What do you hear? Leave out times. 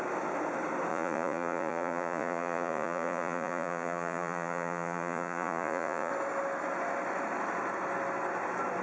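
A John Deere tractor's diesel engine running steadily under load as it works a JF Z200-Hydro/E energy-willow harvester, under a dense mechanical din. The engine pitch drifts slightly up and down.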